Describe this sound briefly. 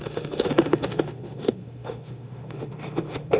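Fingertips scratching and flicking across the wooden pins of a bamboo hairbrush, making irregular bursts of small clicks and scratchy rustles.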